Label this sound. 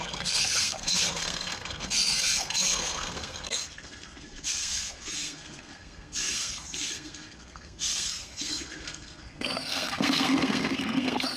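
water pump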